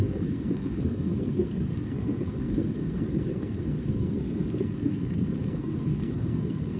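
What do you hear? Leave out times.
Steady, muffled underwater ambience: a deep, continuous rumble with faint steady tones above it and no distinct events.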